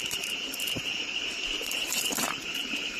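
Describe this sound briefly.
A steady high-pitched insect chorus trilling without a break, with scattered clicks and rustles from a wet fishing net being dragged and handled over riverbank pebbles.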